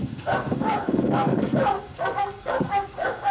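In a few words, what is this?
dog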